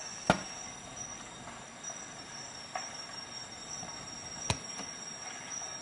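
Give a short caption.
Steel multi-tool pliers clicking and snipping a small electrical wire: scattered sharp clicks.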